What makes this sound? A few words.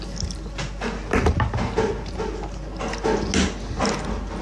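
cutlery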